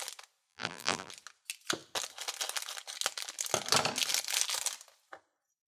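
Clear plastic bag crinkling and rustling in irregular bursts as hands open it and take out the small toy figures inside. It stops about five seconds in.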